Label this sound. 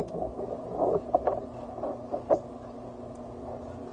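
rooster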